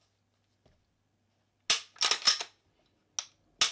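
Glock 17 Gen 4 pistol's action being worked by hand: sharp metallic clicks and snaps from the slide and trigger. There are three in quick succession about two seconds in, then a faint click and a loud snap near the end. It is being function-checked after its striker spring was swapped back to the original.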